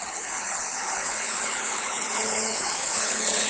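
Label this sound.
RC truck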